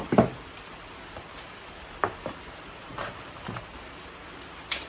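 Light clicks and taps from handling plastic seed-sowing gear, a brush worked over a plug cell tray and a flat plastic seeding board: a quick burst of sharp clicks at the start, then a few scattered single ticks.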